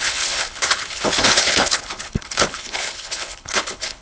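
Hands rummaging through small plastic electrical parts: a crinkling rustle with scattered sharp clicks as pieces knock together.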